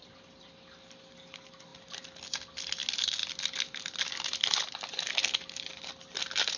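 Foil wrapper of a Topps Chrome baseball card pack crinkling and tearing as it is ripped open by hand, starting about two seconds in.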